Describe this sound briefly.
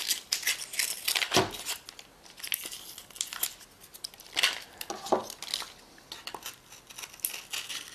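Hands tearing open and picking at the inner seal of a plastic supplement bottle.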